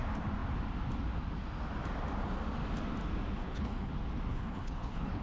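Steady wind rush and road noise on a riding camera's microphone while the bike moves along.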